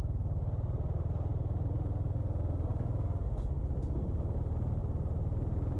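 A small motorcycle's engine running steadily as the bike rides along at low speed, heard close up from the bike itself.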